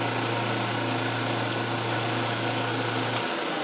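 Flatmaster drum sander running steadily while a pine board is fed across its sandpaper-covered drum. The low hum drops away about three and a half seconds in while the rest of the machine noise carries on.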